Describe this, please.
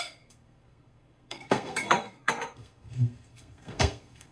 Sound effects > Objects / House appliances
Making lunch
The sound of me making myself a salad for lunch. Includes washing dishes, chopping, etc.
cooking, field-recording, plates, kitchen, dishes